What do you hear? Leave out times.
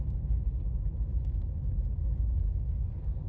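Steady low rumble of a car driving along a paved road, heard from inside the cabin: engine and road noise.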